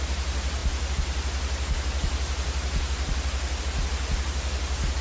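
Steady white noise played for infant sleep: an even hiss over a constant low rumble, with faint low thumps about three times a second.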